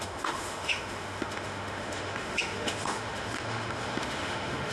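Tennis balls being struck by a racket and bouncing on a hard court: a series of sharp knocks, about six in all, the loudest about three and a half seconds in. Two short high squeaks come in between, about a second and two and a half seconds in.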